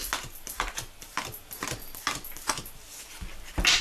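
A tarot deck being shuffled by hand: a run of quick, sharp card flicks and slaps, about three or four a second, with a louder snap near the end.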